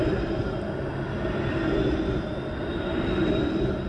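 Toronto TTC Flexity Outlook streetcar passing close by: steady low running noise of the car on its rails, with a faint high whine that rises slightly in pitch near the end.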